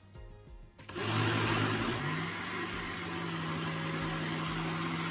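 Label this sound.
blender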